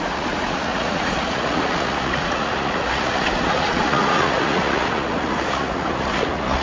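Shallow sea water washing and splashing around feet wading through the surf, a steady rushing hiss, with wind buffeting the microphone.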